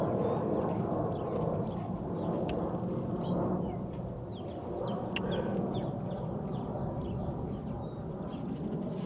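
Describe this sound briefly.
Airplane flying over, its engine noise a steady low sound that gradually grows fainter. Small birds chirp over it.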